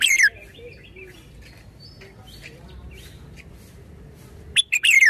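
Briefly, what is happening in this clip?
Red-whiskered bulbul singing: two short, loud phrases of quick notes.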